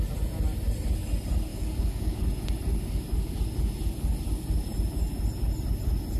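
Dump truck's diesel engine running with a steady low rumble while the truck sits stuck in deep mud.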